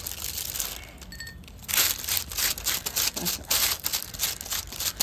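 Thin plastic sheet crinkling as hands press and shape a disc of semolina dough on it, louder about two seconds in and again near four seconds.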